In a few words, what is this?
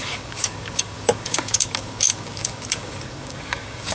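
ratchet wrench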